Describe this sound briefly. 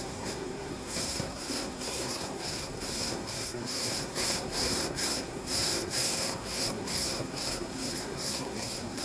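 Aerosol spray-paint can hissing in many short, faint bursts with brief gaps between them, over a steady low hum.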